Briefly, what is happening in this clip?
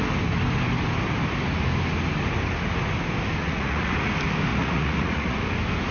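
Steady noise of busy road traffic, a low rumble under an even hiss, with no distinct single event standing out.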